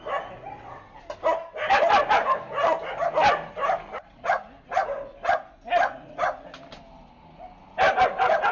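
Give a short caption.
Many dogs barking and yipping over one another almost without a break, a pack eager to be fed as food is dished into bowls.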